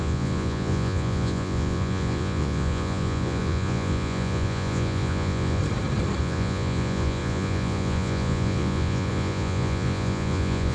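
GE GDF630 dishwasher's wash pump running steadily with water circulating, a constant low drone. It is a test run of the pump after its failed rubber outlet boot was replaced with an auto-parts hose and clamps.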